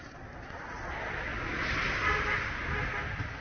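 A car passing on the road, its road noise swelling to a peak about halfway through and then easing off a little.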